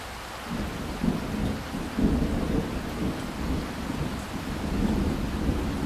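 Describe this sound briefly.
Steady rain hiss.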